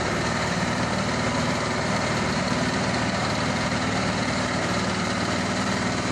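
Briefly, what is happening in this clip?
Small engine of a portable concrete mixer running steadily, turning the empty drum.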